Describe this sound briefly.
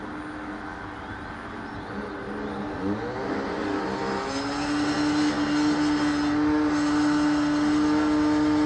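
Diesel train engine under power.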